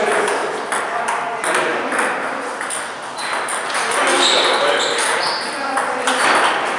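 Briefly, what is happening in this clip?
A table tennis ball being struck back and forth by rubber-faced paddles and bouncing on the table, in rallies broken by short pauses between points.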